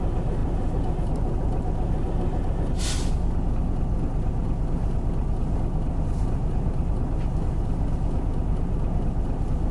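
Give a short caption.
Hankyu city bus's engine and running noise, steady and low.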